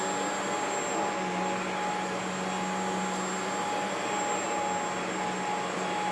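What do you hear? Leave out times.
Shark Stratos corded stick vacuum running on carpet as its brush roll picks up pet hair: a steady motor whine over the rush of suction.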